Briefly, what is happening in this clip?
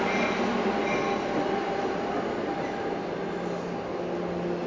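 Commuter train pulling into a station platform.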